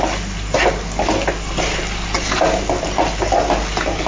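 A spatula stirring and scraping thick moong dal halwa with ghee around a metal kadhai, in irregular strokes a few times a second.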